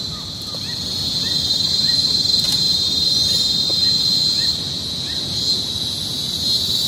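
Steady high-pitched insect chorus holding one pitch, swelling a little about half a second in. Faint short bird notes sound behind it.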